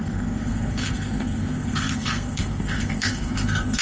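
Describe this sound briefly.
A few short, sharp clicks and scrapes.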